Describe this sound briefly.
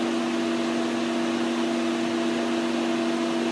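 Laminar flow hood blower running: a steady rush of air with a motor hum.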